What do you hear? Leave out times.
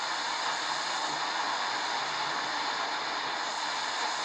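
Shortwave static hissing steadily from the speaker of a Tecsun R-9700DX portable radio, with no station coming through.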